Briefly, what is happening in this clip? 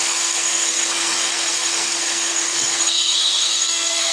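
Festool OF 2000 plunge router: a few clicks.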